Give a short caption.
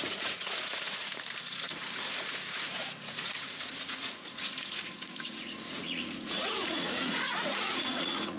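Nylon tent fabric rustling and shuffling as someone crawls out of a tent.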